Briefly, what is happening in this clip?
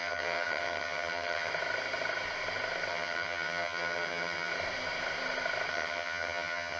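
CNC milling machine drilling holes in a metal plate with a twist drill under flood coolant.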